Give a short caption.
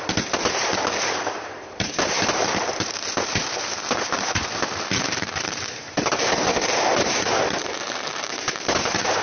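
Backyard consumer fireworks finale: many shots fired in quick succession, sharp launch pops and bursts over a near-continuous hiss of crackling effects, with only brief lulls between volleys.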